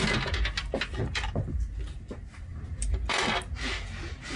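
Clicks and light knocks of hard plastic and metal from handling a liquid-cooler pump block and its mounting bracket. The loudest knocks come just after the start and about three and a half seconds in.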